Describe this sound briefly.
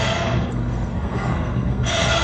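A person breathing close to the microphone.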